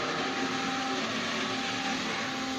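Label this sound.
CNC router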